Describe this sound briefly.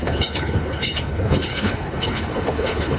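A 2 ft narrow-gauge train running along the track, its wheels clicking over the rail joints.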